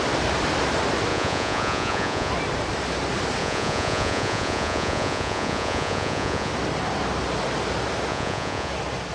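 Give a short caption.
Ocean surf breaking and washing up on a sand beach.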